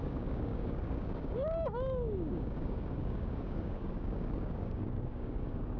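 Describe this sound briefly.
Benelli VLX 150 single-cylinder motorcycle being ridden at steady highway speed: a constant engine drone over steady wind and road noise.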